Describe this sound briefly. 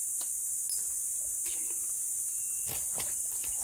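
Steady high-pitched drone of rainforest insects.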